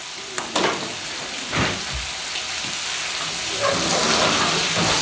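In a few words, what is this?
frying fish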